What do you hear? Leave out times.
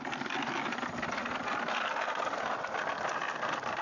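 Boat hull towed over the ground behind a truck.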